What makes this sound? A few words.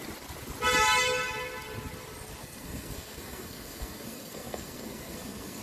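car horn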